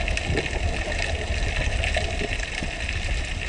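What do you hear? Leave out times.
Steady, muffled water noise recorded with the camera held just below the sea surface, with a low rumble underneath.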